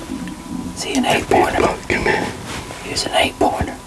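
A man whispering a few words in two short spells, with one sharp click about two seconds in.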